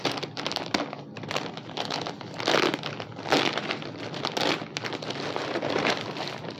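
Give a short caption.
Packaging being handled and opened by hand: irregular crinkling and rustling with many scattered clicks and knocks.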